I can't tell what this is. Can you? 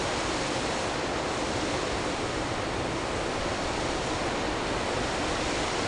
Soundscapes > Nature
Waterfall, large distance
The Loup of Fintry in Scotland from afar. ORTF recording with Line Audio CM4's.
nature, loup-of-fintry, waterfall, field-recording